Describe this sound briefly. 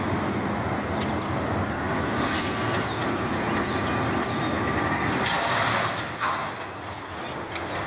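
Heil Half Pack Odyssey front-loader garbage truck running as its hydraulic forks pick up a dumpster and raise it over the cab, with sharp metal bangs from the dumpster.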